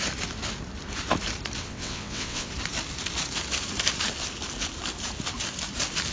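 Footsteps and a dog's paws crunching through dry fallen leaves: a dense scatter of crackles and rustles, busiest around the middle.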